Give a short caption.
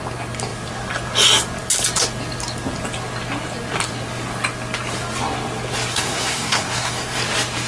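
Close-miked wet chewing and mouth sounds of a person eating boiled shrimp and sausage: scattered smacks and clicks.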